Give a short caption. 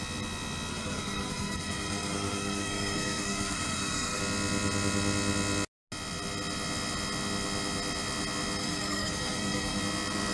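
Ultrasonic cleaning tank running with its small liquid-circulation pump: a steady hum made of many fixed tones from low to very high over a faint hiss, swelling slightly now and then.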